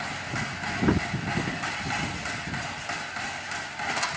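Steam locomotive standing at a station platform: a steady hiss with irregular low rumbling, and one heavy thump about half a second in.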